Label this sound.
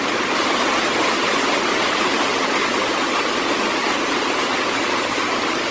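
hiss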